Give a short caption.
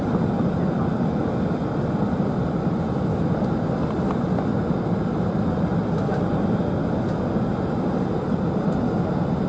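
Steady, loud cabin noise inside a British Airways Airbus A380-841 on approach: the rumble of its Rolls-Royce Trent 900 engines and the rush of air over the fuselage, heard from a window seat by the wing.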